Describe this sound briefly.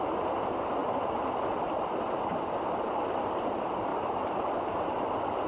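Shallow river rushing steadily over a rocky bed: a constant, even rush of water with no breaks.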